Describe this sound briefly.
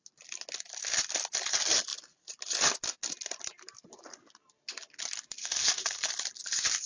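Foil trading-card pack wrappers being torn open and crinkled by hand, in repeated bursts of crackling with short pauses between.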